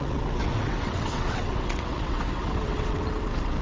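Road traffic noise: a steady low rumble of passing vehicles, with a faint short tone about three seconds in.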